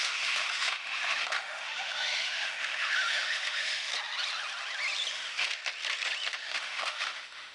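Atomik Metal Mulisha MM 450 RC motorcycle running over grass and dirt, its motor whining as it rises and falls in pitch. Sharp knocks come from its bumps, and a cluster of them in the last few seconds marks it tumbling over.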